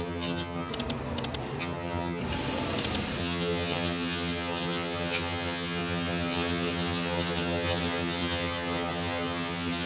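Dragon Link video slot machine spinning its reels, with clusters of soft rapid ticks over the steady hum of the casino floor.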